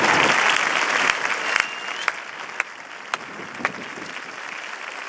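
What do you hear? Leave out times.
Stadium crowd applauding.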